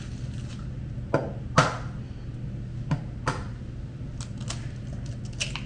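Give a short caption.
Eggs being tapped and cracked open over a stainless steel mixing bowl: a few sharp taps and clicks.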